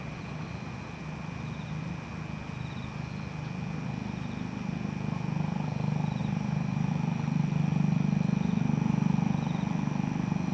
Lane TaoMi, Puli Township - Frogs chirping
Frogs chirping
Zoom H2n MS+XY
Puli Township, 桃米巷52-12號, 26 March 2016, 20:48